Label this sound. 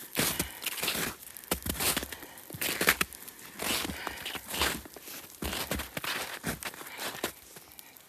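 footsteps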